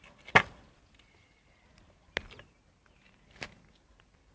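Three sharp knocks on a paved sidewalk, the first the loudest: blows struck in trying to break up the remains of a glass bottle.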